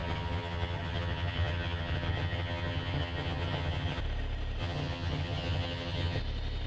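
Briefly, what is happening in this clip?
Kenworth W900 semi truck's diesel engine idling steadily.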